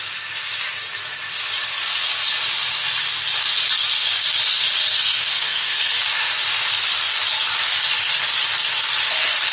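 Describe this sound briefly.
Tilapia pieces coated in salt and turmeric sizzling in hot oil in a frying pan.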